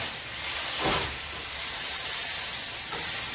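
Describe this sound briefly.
Tap water boiling off in a very hot non-stick frying pan: a steady high sizzle.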